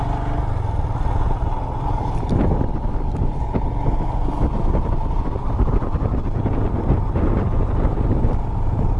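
Motorcycle running steadily at road speed: a continuous engine and rushing road noise with no breaks.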